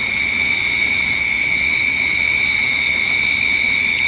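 A single steady high-pitched tone, held without wavering after a brief upward slide at its start.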